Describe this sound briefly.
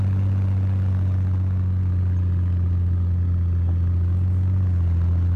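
A snowcat's diesel engine runs steadily, heard from aboard the machine as it drives over the snow.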